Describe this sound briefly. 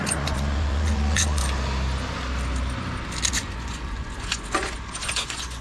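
Light metallic clinks and taps of a steel 8 mm stud extractor socket being fitted against the exhaust manifold studs, scattered irregularly.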